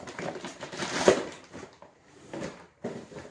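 Rummaging through a cardboard shipping box of packed parts: plastic packaging crinkling and cardboard rustling in irregular handling noises, with the loudest crunch about a second in.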